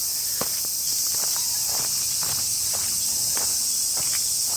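A steady, high-pitched chorus of cicadas with irregular footsteps, a few light crunches and knocks a second, from someone walking on a dirt path while holding the recorder. The sharpest knock comes just over half a second in.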